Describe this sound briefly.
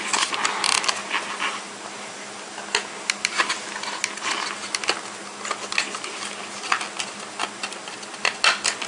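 Plastic clicks and snaps from 100% Armega motocross goggles as the lens is worked out of the frame and a clear one fitted, over light handling rustle.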